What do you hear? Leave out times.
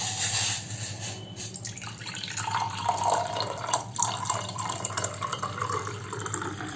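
Warm water poured from a steel pot into a drinking glass, splashing and gurgling as the glass fills.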